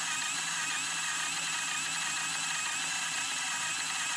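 Electric starter of a 1986 Honda TRX200SX ATV spinning its engine over with the spark plug out: a steady, even whine with no clanging or banging, a sign that the engine turns freely.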